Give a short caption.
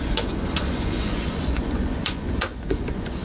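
Plastic clicks from a Casio PQ-75 alarm clock being handled: a couple of faint clicks.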